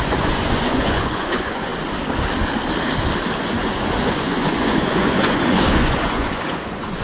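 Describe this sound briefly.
Sea swell washing and splashing against the rocks at the foot of a shore ledge, with wind buffeting the microphone.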